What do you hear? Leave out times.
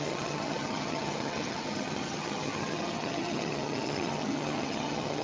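Children's battery-powered ride-on toy car driving along a tiled floor: a steady whir of its electric motor and gearbox with the rumble of its hard plastic wheels.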